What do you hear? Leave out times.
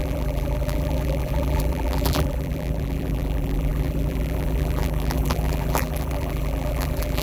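Car engine running with a steady low hum as the tyre rolls slowly over bars of coloured soap, with a few sharp cracks as the bars break.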